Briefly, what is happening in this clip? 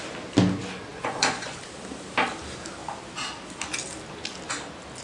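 A metal fork clinking and scraping on a plastic tray while picking up instant noodles.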